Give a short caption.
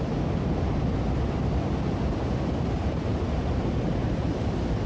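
Sea surf breaking and washing over coastal rocks: a steady rushing wash with no separate crashes standing out.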